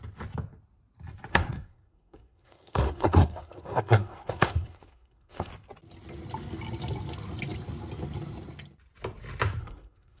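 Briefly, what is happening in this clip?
Chef's knife chopping bell pepper and cabbage on a wooden cutting board: runs of quick, irregular knocks with short pauses between them.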